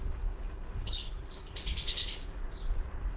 Youstman Street - Wind, Birds and Cars
מחוז ירושלים, מדינת ישראל, 2 April